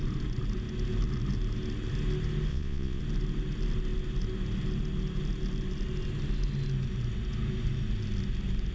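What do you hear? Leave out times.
Engine and propeller of a modified homebuilt Volksplane VP-2 light aircraft running steadily, heard from inside the cockpit.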